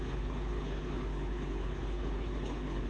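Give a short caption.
2019 Ski-Doo Summit snowmobile's two-stroke engine idling steadily, with no revving.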